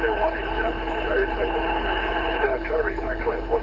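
Upper-sideband HF voice transmission from oceanic air traffic control, heard through a Yaesu FT-710 receiver: a voice in band noise and static, its audio cut off above about 3 kHz, with a steady low hum underneath.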